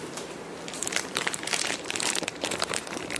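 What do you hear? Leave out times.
A dog's dental chew treat packet crinkling as it is handled.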